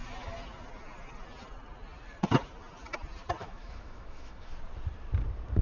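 Inline skate wheels rolling and scraping on smooth concrete under a low rumble, with a few sharp clacks of the skates about two to three seconds in and heavier knocks near the end, before the sound cuts off abruptly.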